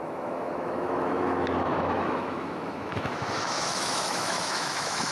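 Semi truck's diesel engine pulling away through a turn, a steady drone that swells about one and a half seconds in, then a steady high hiss of tyres on wet pavement from about three and a half seconds in.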